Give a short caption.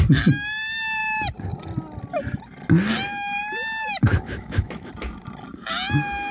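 Koala crying in distress.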